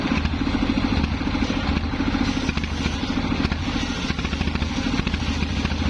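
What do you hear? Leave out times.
Stationary engine running steadily, belt-driving a homemade circular saw.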